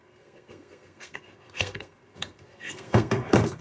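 Hard plastic parts of a clip-on fan being handled: a few light clicks, then several louder knocks about three seconds in as the fan body is set down on a table.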